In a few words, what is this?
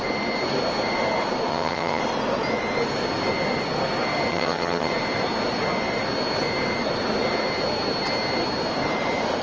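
reversing beeper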